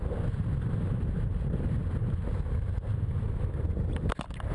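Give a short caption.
Heavy wind rumble on the microphone of a kiteboarder's action camera as the board rides across choppy water, with a few short hisses of spray and water chop.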